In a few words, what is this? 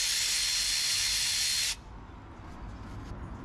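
power ratchet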